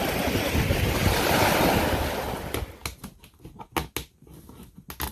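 Small waves washing onto a beach, with wind on the microphone, for about three seconds. Then a string of sharp clicks and knocks as a fluted-plastic (Coroplast) kayak's sidewall and wooden braces are handled.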